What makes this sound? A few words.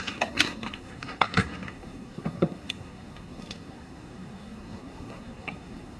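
pill bottle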